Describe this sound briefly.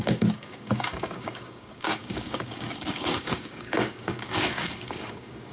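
Plastic shrink wrap being torn and peeled off a trading-card hobby box, crinkling, with irregular sharp crackles.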